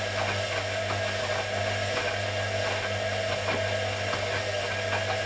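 Hoover CA232 front-loading washing machine tumbling its drum during the wash: a steady motor hum and whine with faint, irregular clicks and knocks from the turning drum.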